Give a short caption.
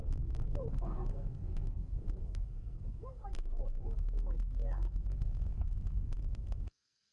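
Steady engine and road noise inside a moving car, recorded by a dashcam, in two clips.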